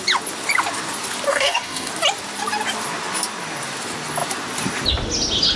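Rapid, scratchy scrubbing of a brush on a bicycle hub's sprocket, cleaning off rust and grime, with a few short falling squeaks in the first half; the scrubbing stops near the end.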